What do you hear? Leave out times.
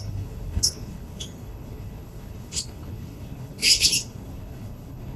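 Kolibri ninja (Van Hasselt's sunbird) giving short, sharp, high-pitched chirps, singly and in quick pairs at irregular intervals.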